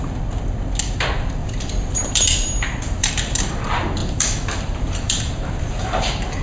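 Scattered metallic clicks and clacks as several shooters unload their revolvers at once, over a low steady hum.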